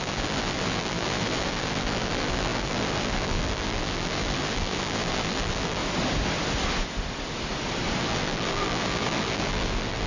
Hurricane Sandy, Fort Greene, Brooklyn, NY, USA - Hurricane Sandy
Hurricane Sandy, Brooklyn, New York. Corner of Fulton and Clermont Ave. 8:22 PM, 29 October, 2012. Wind in leaves of trees, sirens, wind whistling through buildings and wires. Metal clanking.
29 October 2012